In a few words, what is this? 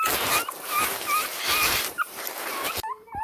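puppy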